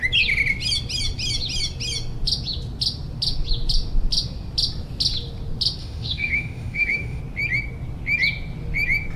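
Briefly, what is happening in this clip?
Mockingbird singing.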